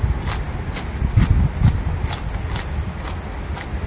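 Close-up chewing of a crisp raw yard-long bean, crunching in short sharp bites about twice a second.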